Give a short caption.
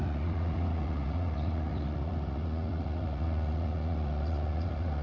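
New farm tractor's diesel engine running steadily under load as it pulls a tine cultivator through the soil, being run in.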